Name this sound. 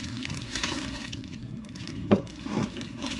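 handling noise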